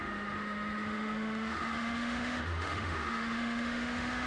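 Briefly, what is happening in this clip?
Suzuki Hayabusa 1300 inline-four motorcycle engine in a small race car, heard onboard at full throttle through its Akrapovic exhaust.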